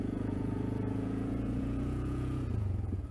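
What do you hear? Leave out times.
CFMoto CForce ATV engine working while plowing wet snow. It revs up and drops back in cycles.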